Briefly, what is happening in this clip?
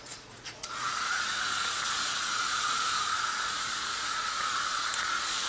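A young dog whimpering and yipping in short high squeaks, with a few clicks.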